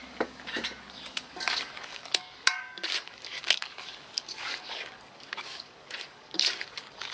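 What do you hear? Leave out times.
Wooden spatula stirring and tossing mud crab pieces and glass noodles in a metal wok: repeated scrapes and clacks of shell and spatula against the pan over a frying sizzle.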